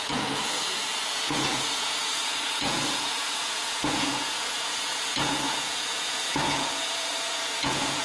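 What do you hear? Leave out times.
Baldwin 2-6-2 narrow-gauge steam locomotive standing still.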